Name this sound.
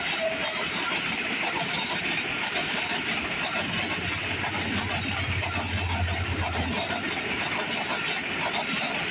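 passenger train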